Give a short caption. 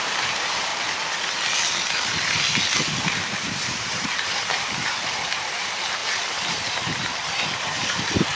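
Wind buffeting a smartphone's microphone during a bicycle ride, over a steady rushing noise of the bike rolling along a paved path.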